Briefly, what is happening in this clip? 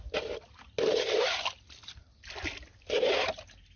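Water splashing and trickling as a cast net is hauled up out of a shallow channel by its hand line.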